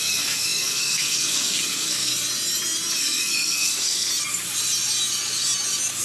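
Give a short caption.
Handheld electric angle grinder cutting through a thin steel sheet with an abrasive cut-off disc: a loud, steady, harsh grinding screech.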